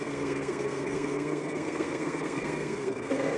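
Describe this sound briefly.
Mercury 150 two-stroke V6 outboard running with its lower unit in a water test tank, idling and revved briefly several times with the throttle, the pitch rising and falling each time.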